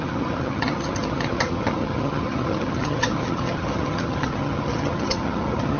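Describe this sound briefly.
Scattered light clicks and ticks of a small precision screwdriver turning out the tiny screws of the metal LCD shield inside a Canon Rebel T3, with the plastic camera body handled in the hands, over a faint steady hum.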